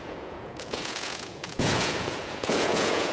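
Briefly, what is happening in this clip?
Aerial fireworks display.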